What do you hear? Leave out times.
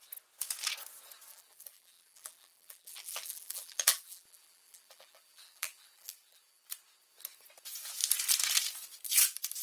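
Paper printouts being torn along a steel ruler and strips of blue masking tape ripped off the roll and pressed onto the paper, in short irregular tearing and rustling bursts with pauses between them.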